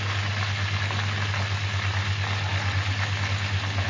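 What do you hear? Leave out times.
A whole marinated chicken deep-frying in a pot of oil over low heat: steady sizzling and fine crackling of gently bubbling oil, over a steady low hum.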